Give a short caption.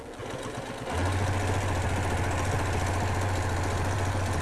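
Domestic sewing machine stitching steadily as a quilt sandwich is moved by hand in free-motion quilting.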